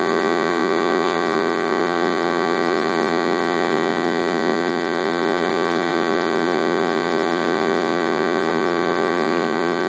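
Tsugami CNC machine running, a steady mechanical hum with a constant whine that does not change.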